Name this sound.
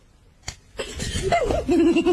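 laughter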